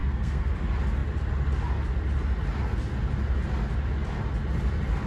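Steady low rumble of a car driving on a highway, heard inside the cabin: road and tyre noise with the engine underneath.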